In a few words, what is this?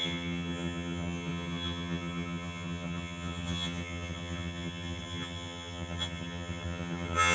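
vehicle horn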